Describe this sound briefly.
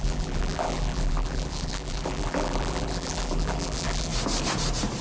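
Chalk and pencils scratching and rubbing on drawing paper in a run of many quick short strokes, over a low steady hum.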